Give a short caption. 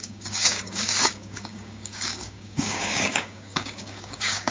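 Smartphone packaging being handled: cardboard box parts sliding and knocking, with a paper leaflet and plastic film rustling and crinkling in irregular bursts. A faint steady low hum runs underneath.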